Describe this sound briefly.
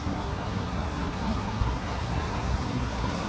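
Steady rain hiss on the lake and the boat, with a steady low rumble underneath.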